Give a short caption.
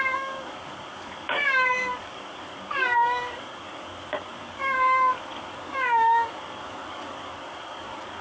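Domestic cat meowing over and over, about seven separate calls each falling in pitch: lonely crying while left alone at home.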